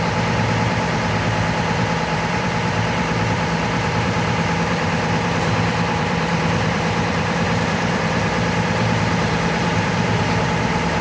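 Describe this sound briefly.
Small passenger ferry's engine running steadily under way, heard from on board as a constant drone.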